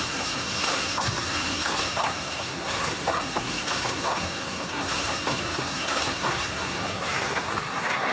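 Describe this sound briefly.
Sawmill resaw line running.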